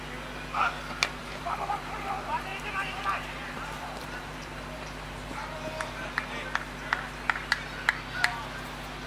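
Distant voices of cricketers calling on the field, with one sharp crack about a second in, typical of bat hitting ball, and a short run of hand claps from about six to eight and a half seconds in, over a steady low hum.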